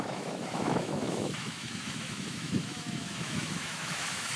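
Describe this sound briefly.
Wind rushing over the microphone, mixed with snowboards scraping and sliding over packed snow.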